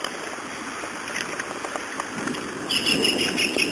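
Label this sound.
animal call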